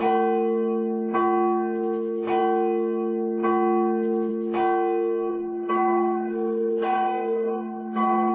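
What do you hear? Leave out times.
The large church bell of St. Joseph and St. Adalbert, a bronze bell of about 559 kg cast by the Fischer brothers of Trnava and tuned roughly to F-sharp, swinging and ringing on its own.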